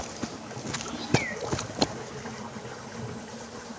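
A few footsteps on dry dirt close to the microphone: light, irregular knocks over the first two seconds as a person walks past, then faint outdoor background.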